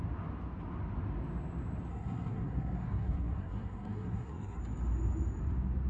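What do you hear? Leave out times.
Urban street ambience: a steady rumble of road traffic, swelling a few times.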